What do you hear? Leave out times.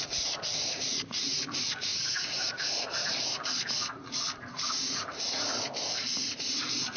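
Aerosol can of primer spraying in short hissing bursts.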